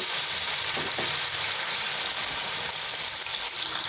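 Raw, spice- and arrowroot-coated potato sticks deep-frying in hot oil in a pan, just put in: a loud, steady sizzle of the oil bubbling hard around them.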